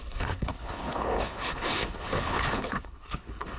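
Rustling and scraping as a folding plastic camp toilet frame and its cardboard edge guards are handled and pulled from a canvas bag, with a couple of sharp plastic clicks, one about half a second in and one about two and a half seconds in.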